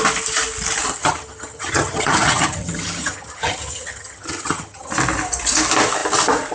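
Clear plastic stretch wrap crinkling and crackling in irregular rustles and short snaps as it is cut with scissors and pulled off by hand.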